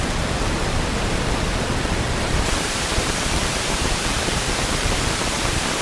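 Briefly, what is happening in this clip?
Amplified collector-current noise of unmarked TO-5 metal-can silicon epitaxial transistors: a steady hiss with scattered faint pops. The pops are popcorn noise, also called random telegraph noise, the current jumping between discrete levels.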